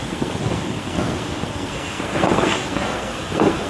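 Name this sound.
footsteps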